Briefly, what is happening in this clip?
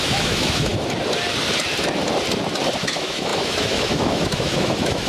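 Wind buffeting the microphone, a steady rushing noise that rises and falls in gusts, with faint voices in the background.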